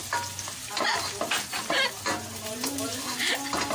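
Chopped aromatics sizzling as they sauté in oil in a pot, while a wooden spatula stirs them, scraping and knocking against the pot in quick irregular strokes.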